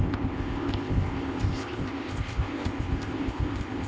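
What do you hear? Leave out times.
Fingers squishing and mixing soft rice on a steel plate, with scattered faint sticky clicks, over a steady low background hum.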